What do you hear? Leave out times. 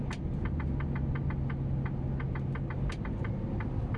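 Truck engine running steadily at road speed, heard from inside the cab, with a low drone and road noise.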